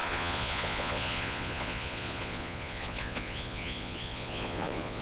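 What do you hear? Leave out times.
Batter sizzling in a hot steel frying pan over a wood fire.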